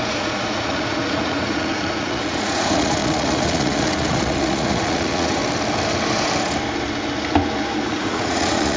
Sound effects > Other mechanisms, engines, machines
Bench drill,wood drilling
Effects recorded from the field.
accurate, bench, carpentry, construction, crafting, drill, drilling, holes, industrial, manufacturing, power, precision, press, stationary, tools, vertical, wood, woodworking, workshop